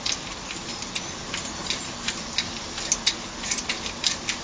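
Light clicking from a hand-pumped hydraulic crimping tool as its handle is worked to close a lug onto a heavy battery cable, several clicks a second, unevenly spaced.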